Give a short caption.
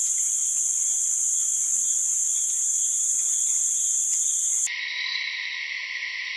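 Steady, shrill chorus of forest insects droning at a high pitch.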